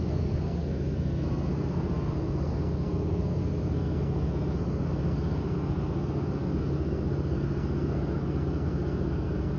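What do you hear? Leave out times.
DHC-2 Beaver's radial piston engine and propeller droning steadily in cruise, heard inside the cabin.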